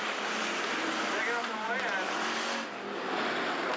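Dirt-track hobby stock race cars' engines running at racing speed, with one car passing close by and the rest of the field heard further off around the oval.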